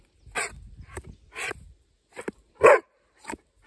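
A yellow Labrador-type dog barking on command, a series of about eight short barks about half a second apart, the loudest about three seconds in.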